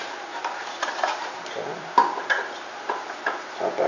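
A scatter of light clicks and taps as the air cleaner's top cover and retaining nut are handled and fitted by hand, the sharpest tick about two seconds in.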